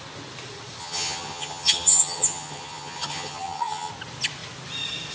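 Long-tailed macaques calling: a few short, high squeaks and chirps, the loudest a shrill, arched squeal about one and a half seconds in.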